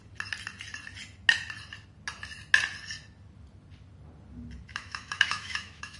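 Metal spoon stirring and scraping a thick paste of crushed blush and glycerin in a small stainless steel bowl, with a few sharp clinks of spoon on steel. It comes in two spells, with a pause in the middle.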